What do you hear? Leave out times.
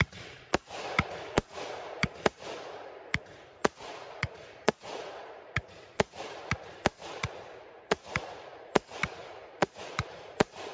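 BEM Shimmering Brocade 30-shot consumer firework cake firing its gold brocade and glitter shells.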